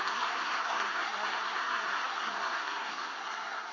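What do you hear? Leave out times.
Audience applauding in a large hall.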